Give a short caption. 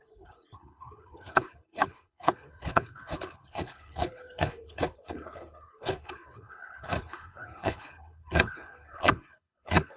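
Kitchen knife chopping a red onion on a wooden chopping board.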